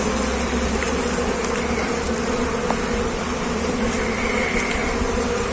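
Honeybees flying in and out at a hive entrance, a faint steady buzzing hum of foragers arriving at the landing board.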